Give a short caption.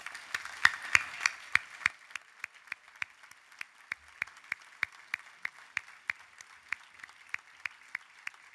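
Audience applauding.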